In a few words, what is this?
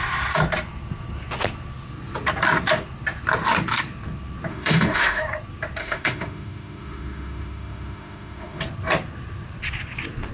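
cassette deck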